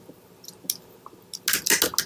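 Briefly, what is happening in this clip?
Computer keyboard typing in short bursts of keystrokes, with pauses between the bursts.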